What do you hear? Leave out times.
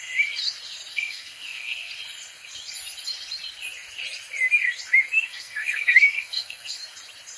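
Background nature recording of birds chirping.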